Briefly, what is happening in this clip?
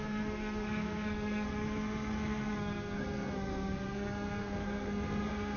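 Yellow Bee RC plane's motor and propeller running steadily, heard from on board as a constant hum with overtones.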